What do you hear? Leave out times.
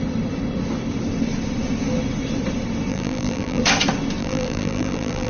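Steady low rumble of a road vehicle on the move, heard from inside the cabin.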